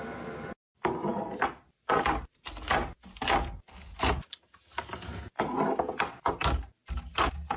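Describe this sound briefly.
Many quick clicks, taps and knocks of small things being handled and set down, as in restocking and organizing.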